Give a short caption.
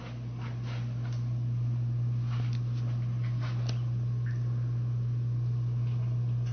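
Regency ceiling fan running: a steady low electric motor hum with irregular light clicks and ticks over it.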